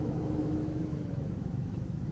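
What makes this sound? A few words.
engine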